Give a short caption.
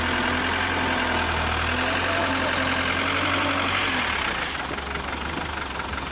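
Off-road competition 4x4's engine revving under load as the truck climbs the bank.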